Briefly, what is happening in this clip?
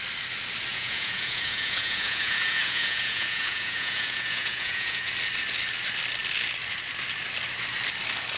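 Battery-operated Thomas & Friends TrackMaster toy engine running on plastic track, its small motor and gearbox making a steady, fast, ratcheting rattle.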